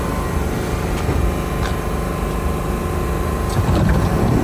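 Subway train standing at a station platform just after arriving, its equipment humming steadily, with a few faint clicks and a louder low rumble about four seconds in.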